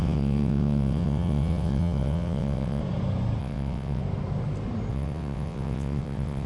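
Street traffic: a steady low hum of vehicle engines, with a few faint ticks in the second half.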